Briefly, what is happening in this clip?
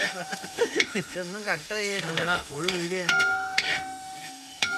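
A spoon stirring in a pan and knocking against its sides many times, irregularly, while food sizzles in hot oil: the base of a fish curry being fried.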